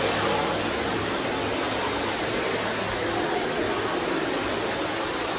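Water pouring down an indoor waterfall, a steady rushing noise.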